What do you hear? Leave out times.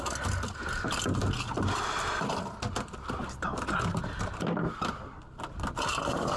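Repeated scraping, clicking and rattling as a popper lure with treble hooks is worked free from a tuna lying on a fibreglass boat deck, over steady low background noise.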